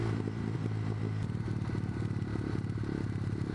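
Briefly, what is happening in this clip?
Honda CBR125R single-cylinder motorcycle engine running at a steady cruising speed, heard from the bike.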